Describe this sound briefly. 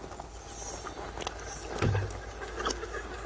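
Hard plastic knocks of an RC crawler on rock.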